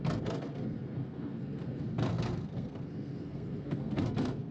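Miniature railway train running along the track, heard from an open passenger carriage: a steady low rumble of wheels on rail, broken three times by short sharp clacks about two seconds apart.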